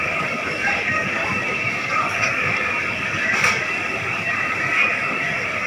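Indoor supermarket ambience: a steady hubbub of indistinct shoppers' voices over a general background hum, with a brief click about three and a half seconds in.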